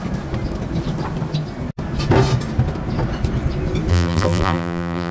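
Large kitchen knife cutting raw pork belly and then a white onion on a thick wooden chopping board, with a few sharp knocks of the blade against the board, the loudest about halfway through.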